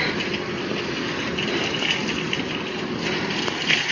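Steady, quiet outdoor ambience of a parking lot: an even wash of distant traffic and surroundings, with a light high hiss joining about halfway through and a few faint ticks.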